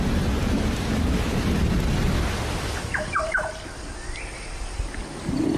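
Heavy rain pouring onto floodwater with a low thunder rumble. About two and a half seconds in it gives way to a quieter stretch with two short bird chirps.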